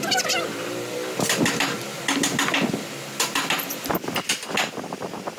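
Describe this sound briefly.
Steel pipe clamps being fitted and tightened on a wooden frame: repeated bursts of quick metallic clicks as the clamp jaws slide and lock along the pipes.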